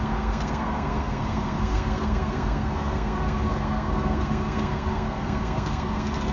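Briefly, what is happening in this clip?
Interior running noise of a MAN A23 articulated city bus under way: steady engine hum and road rumble at an even pitch.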